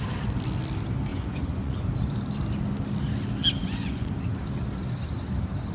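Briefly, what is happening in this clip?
Spinning reel working in short, high-pitched spurts as a hooked jack crevalle is played and brought in on the line, over a steady low hum.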